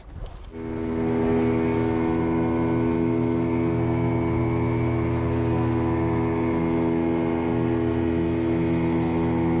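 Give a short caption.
Small open boat's motor running at a steady cruising speed, with an unchanging drone and water rushing past the hull.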